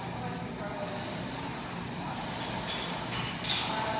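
Concept2 indoor rower's air-resistance flywheel spun up by hard sprint-start strokes: a steady whirring rush of air, with a sharper, louder surge near the end.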